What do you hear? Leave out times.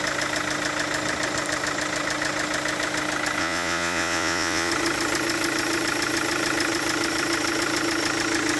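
Chevrolet Captiva VCDi 16V four-cylinder common-rail diesel idling steadily. The engine is losing compression past one injector through a failed injector-to-cylinder-head seal, which blows combustion gas.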